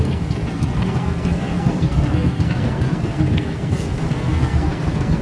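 Steady low rumble of background noise, with a few light clicks of metal utensils against containers.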